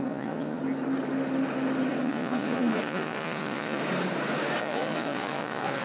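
Jet ski running across open water with its hull spray hissing; a steady engine tone drops away about two and a half seconds in.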